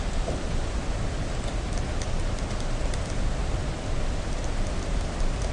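Computer keyboard keys tapped in scattered, light clicks over a steady hiss.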